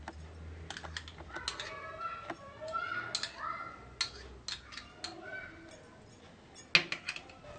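Light clinks and taps of a spoon on a ghee container and a nonstick pan as solid ghee is spooned into the pan, with a sharper knock about seven seconds in.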